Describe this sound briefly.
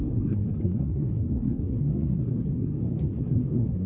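Jet airliner rolling along the runway, heard from inside the cabin: a steady low rumble of engines and wheels, with a few faint clicks.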